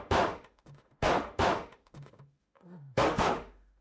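Pistol fired in quick pairs of shots: six shots in three double-taps, each shot followed by a short echo off the walls of an indoor range.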